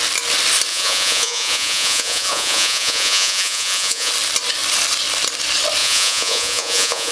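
Chopped ridge gourd sizzling as it fries in an aluminium wok, stirred and scraped with a metal spatula in repeated strokes.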